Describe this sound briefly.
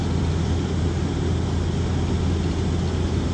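Turboprop airliner's engines and propellers running steadily, heard inside the passenger cabin as a strong low hum over a constant rush of air.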